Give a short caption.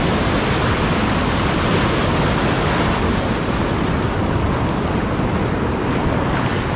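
Ocean surf breaking and washing up over the sand.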